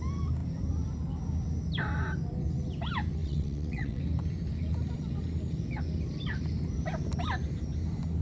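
Several short high-pitched animal calls, each falling sharply in pitch, come one after another through the middle and later part, over a steady low rumble.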